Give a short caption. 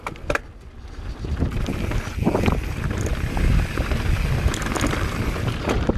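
Mountain bike rolling down a rock slab and onto a gravel track.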